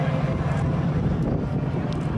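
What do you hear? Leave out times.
Boeing KC-135 Stratotanker flying a low, slow pass overhead.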